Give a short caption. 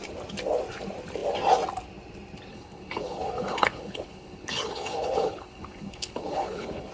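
Macaroni being stirred with a spoon through evaporated milk and melted cheese in a metal pot.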